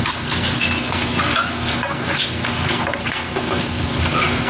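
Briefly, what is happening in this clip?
Close-miked eating: a man biting and chewing meat held in his hand, with a dense run of wet smacking and small clicks.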